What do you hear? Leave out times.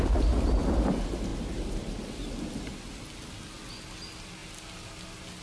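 Thunderstorm: steady rain with two claps of thunder.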